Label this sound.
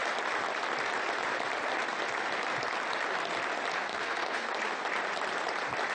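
applause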